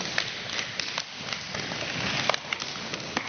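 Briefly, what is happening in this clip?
Many handballs bouncing on a hardwood gym floor and being caught, a dense, irregular patter of thuds.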